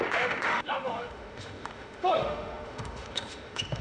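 Table tennis ball clicking sharply on the table or floor twice in the first second, with a few lighter ball clicks near the end.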